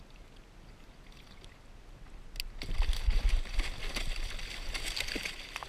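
Blacktip shark thrashing at the side of a kayak, throwing up loud splashing water for about three and a half seconds from about two and a half seconds in, with a few low thumps near the start.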